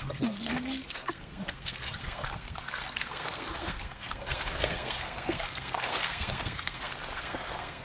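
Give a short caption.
Irregular sloshing and splashing of shallow muddy water as hands grope through the mud for fish.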